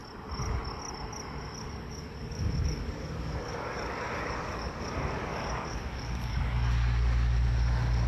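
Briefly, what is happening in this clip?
Insects chirping.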